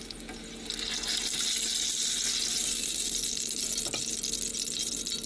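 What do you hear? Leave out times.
Tacos frying in hot oil in a skillet.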